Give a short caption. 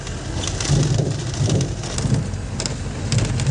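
Car engine and road noise heard from inside the cabin, steady and loud, with frequent small knocks and rattles.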